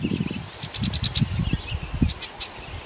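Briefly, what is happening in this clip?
Small birds calling: several quick chirping trills and scattered chirps, over a low, uneven rumble.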